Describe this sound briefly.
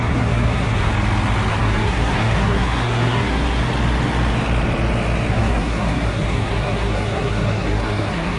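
Massey Ferguson tractor diesel engines running hard under load, towing a heavily loaded trolley that is stuck in mud.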